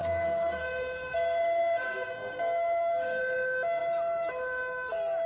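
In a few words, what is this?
siren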